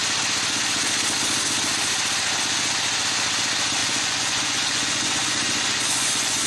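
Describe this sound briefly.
Band sawmill running steadily, its blade sawing through a teak log.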